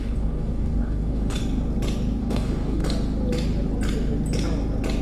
S. Polo, Venezia, Italien - campo s. polo
campo s. polo, s. polo, venezia
Venezia, Italy, 9 October 2015